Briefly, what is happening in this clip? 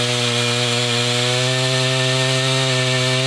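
Husqvarna 440e two-stroke chainsaw running at full throttle while cutting through a log. The engine note holds steady, sagging briefly a few times as the chain loads up in the wood.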